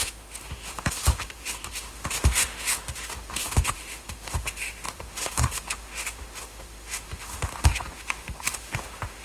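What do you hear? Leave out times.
Hands pressing and folding air-dry foam clay in around the base of a styrofoam gumdrop form: soft rubbing and scraping.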